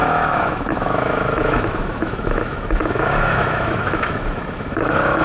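Off-road dirt bike engine revving up and down in short throttle blips, about four swells, as the bike is worked slowly over rocks, with scattered knocks of tyres and stones.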